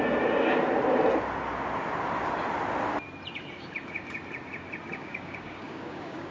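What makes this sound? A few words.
train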